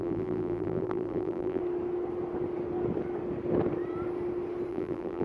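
Wind buffeting the microphone on the open deck of the cruise ship Costa Diadema under way, over a steady hum from the ship itself.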